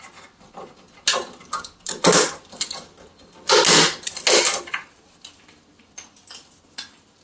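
Blue-and-gold macaw eating from a stainless steel bowl: irregular clicks and knocks of its beak and food against the metal, with louder clusters of clatter about one, two and four seconds in.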